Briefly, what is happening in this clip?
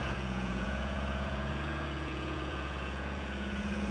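Toyota Land Cruiser BJ73's four-cylinder diesel engine working under load in mud.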